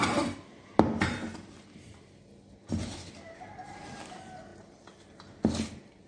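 Hand kneading a stiff pakoda batter of shredded cabbage and flour in a stainless steel bowl: soft squishing and rubbing against the steel, with two sharp knocks on the bowl, one about a second in and one near the end.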